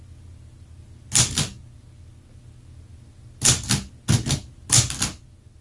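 Keys of an old manual portable typewriter struck one finger at a time: sharp metallic clacks come in pairs, one pair about one and a half seconds in, then three more pairs close together over the last two seconds.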